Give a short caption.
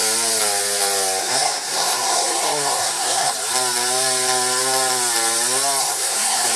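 Two-stroke chainsaw engine running under load as it cuts into a coconut tree trunk, its pitch rising and falling as the chain bites.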